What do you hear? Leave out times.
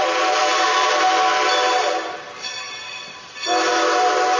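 Steam locomotive No. 90, a 2-10-0 Decapod, sounding its steam whistle in the grade-crossing signal, long, long, short, long, as it approaches a road crossing.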